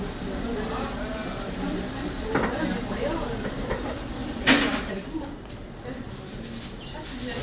After a long day of walking I ended up in a bakery for a 'chausson au pomme' and a coffee. ’Paul’ is an international chain of bakery restaurants established in 1889 in the city of Croix, near Lille, in Northern France.
Lille, France, August 2016